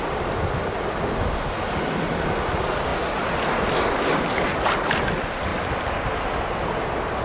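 Small Baltic Sea waves washing in at the shoreline, with wind buffeting the microphone: a steady rushing hiss that swells a little about halfway through.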